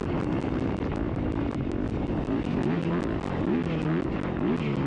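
Motocross dirt bike engine revving up and down again and again as the throttle is worked over the track, heard from the rider's helmet camera.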